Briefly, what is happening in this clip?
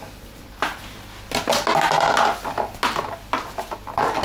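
Cardboard ice cream cup being crushed and crumpled under a steel-tipped stiletto heel on a tiled floor, in several irregular bouts of crackling and creasing with sharp knocks from the heel.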